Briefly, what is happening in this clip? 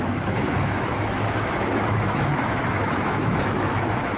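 Hornby OO gauge model train running along the layout track.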